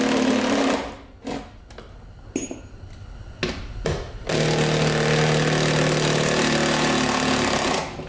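Power tool running on tight, stuck bolts inside a car door in two long runs, the second starting about four and a half seconds in and lasting some three seconds, with a few light clicks of metal in between.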